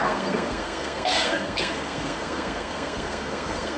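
Two short coughs about a second in, half a second apart, the first the louder, over a steady room hum.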